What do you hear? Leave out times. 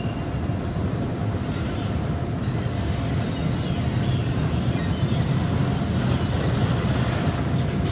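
Produce pouring from a hopper into a hanging big bag as it fills, with machinery running.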